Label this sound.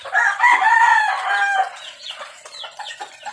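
rooster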